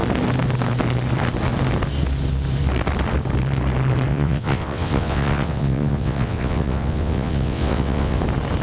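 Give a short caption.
Mikrokopter multicopter's electric motors and propellers running in flight, a low hum that wavers in pitch, under heavy wind buffeting on the onboard GoPro microphone.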